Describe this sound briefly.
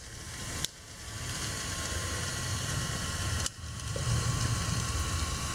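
Battery-powered model crawler undercarriage driving on paving stones: electric drive motors whining steadily and metal track links clattering.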